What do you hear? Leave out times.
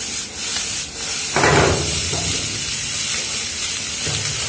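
Egg fried rice sizzling in a frying pan over a gas flame, stirred and scraped with a wooden spatula.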